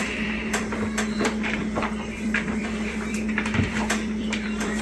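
Spatula stirring a wet wild rice fish cake mixture in a plastic bowl: faint, irregular scrapes and soft taps, over a steady low hum.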